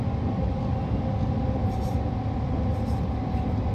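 Passenger train running at speed, heard from inside the carriage: a steady rumble of wheels and running gear on the track, with a faint, even whine over it.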